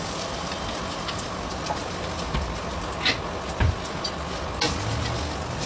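Scrambled egg frying in a non-stick wok with a faint steady sizzle, and several sharp knocks and scrapes of a spatula against the pan as the egg is turned and pushed, mostly in the second half.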